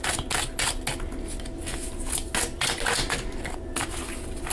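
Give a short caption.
A deck of oracle cards being shuffled by hand.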